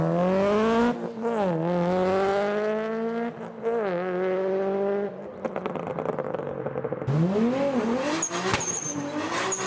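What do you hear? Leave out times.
Modified cars accelerating hard away one after another, their engines revving up and dropping with each gear change.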